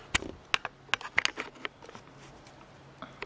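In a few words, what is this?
clicks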